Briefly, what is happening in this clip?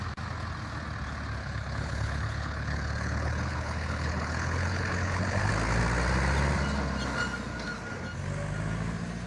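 Zetor tractor's diesel engine running and moving off.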